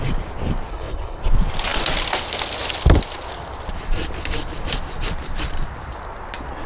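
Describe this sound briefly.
Hand pruning saw cutting through a branch with quick back-and-forth strokes.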